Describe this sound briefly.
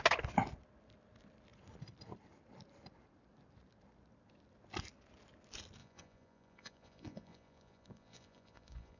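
Insulated hookup wire being pulled off plastic spools and handled: scattered crackly rustles and light clicks.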